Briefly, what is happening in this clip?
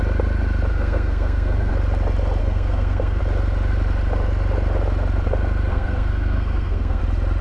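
A motorcycle running steadily under way: a low, even engine drone with a thin steady whine above it.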